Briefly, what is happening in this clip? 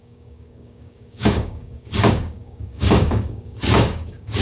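Water boiling hard in a pot on a cooktop, a steady rushing with a low hum.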